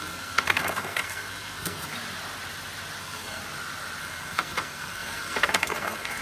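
An automated aluminum tube laser marking machine running, with a steady high-pitched hum. Several clusters of quick mechanical clicks and clacks come from its tube fixtures. A second, higher steady tone starts near the end.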